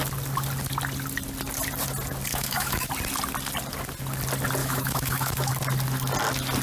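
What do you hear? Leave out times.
Water trickling and pouring off a raised bamboo-framed khora lift net.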